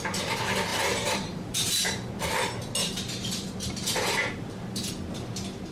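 Metal pots and kitchen utensils clinking and clattering as they are handled and moved, in irregular knocks, the loudest about a half and one and a half seconds in.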